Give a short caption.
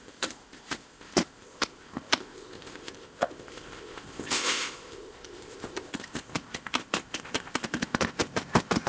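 Hand digging tools striking hard earth: a few scattered blows.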